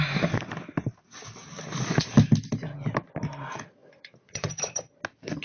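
Hands rummaging through a cardboard box of motorcycle spare parts: rustling and scraping with many sharp clicks and knocks.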